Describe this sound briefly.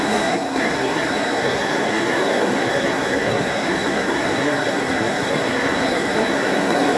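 Bissell StainPro carpet cleaner's motor running steadily with a whine, its brush roll turning on a newly fitted belt: the machine is working again.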